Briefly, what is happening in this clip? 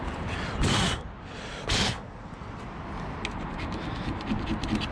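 Hand tool scraping and picking old foam and dried weather-stripping adhesive out of a car door's weatherstrip channel, a steady scratching with many small ticks.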